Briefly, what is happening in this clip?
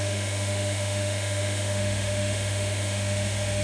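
Primus RS16 front-loading washing machine running, its drum turning at speed with a steady motor hum and whir.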